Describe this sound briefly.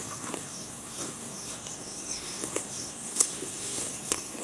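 Holstein cow cropping grass.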